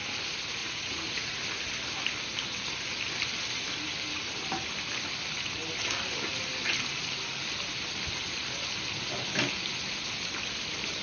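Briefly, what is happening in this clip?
Banana and sweet-potato pieces deep-frying in a wide pan of hot oil: a steady sizzle with a few faint scattered crackles.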